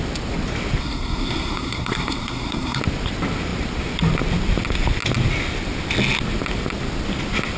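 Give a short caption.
Footsteps on a wooden staircase: irregular taps and knocks of feet on the wooden steps.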